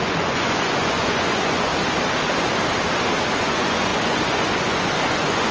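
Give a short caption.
A small river waterfall with water rushing steadily over a low cascade of rocks. It is an even, unbroken rush with no changes.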